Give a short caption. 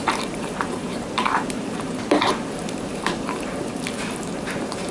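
A metal spoon stirring sourdough starter in a glass jar.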